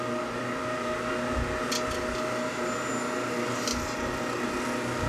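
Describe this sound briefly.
Steady roar of a street-food stall's gas wok burner and extractor fan. A few sharp clinks of a metal spatula against the wok come as raw meat is tipped in and pushed around.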